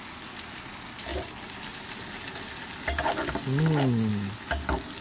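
Salami, garlic and sage frying in butter in a pan on a camper van's gas hob, a steady sizzle. A person's voice is heard briefly in the middle.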